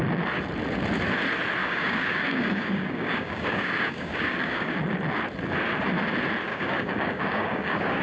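Wind buffeting a helmet-mounted camera's microphone during a fast mountain-bike descent, mixed with tyres rolling over dirt and frequent short knocks and rattles from the bike over bumps.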